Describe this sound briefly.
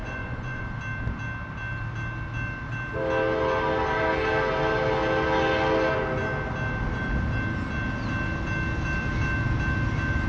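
Norfolk Southern diesel freight locomotive sounding its air horn in five blasts of varied length.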